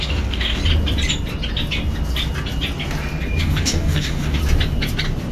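A flock of lovebirds chattering in a stream of short, high, squeaky chirps, several a second, over a low rumble.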